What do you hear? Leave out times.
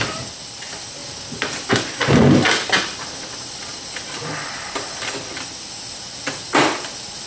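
Scattered clicks and knocks of hands working on a sewing machine and handling its small parts, irregular.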